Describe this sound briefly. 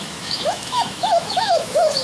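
Vizsla puppies whimpering while nursing.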